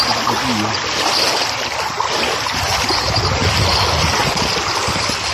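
Small waves lapping and washing against a grassy lake shore, with wind on the microphone adding a low rumble from about the middle on.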